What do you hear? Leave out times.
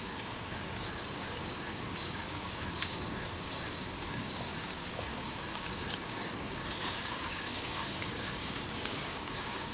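Steady high-pitched chorus of crickets and other insects.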